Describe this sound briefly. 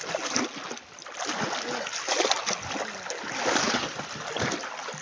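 Water splashing and lapping in irregular strokes as people swim in a river pool.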